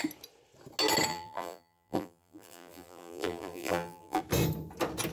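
Steel tool chest drawers being worked and loose metal tools clinking inside them: a series of separate clinks and thunks, one ringing briefly about a second in, the loudest thunk about four and a half seconds in.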